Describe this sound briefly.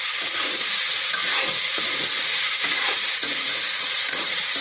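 Marinated chicken pieces and sliced onions sizzling in hot oil in a kadai, dry-frying without water, while a spatula scrapes against the pan in repeated stirring strokes.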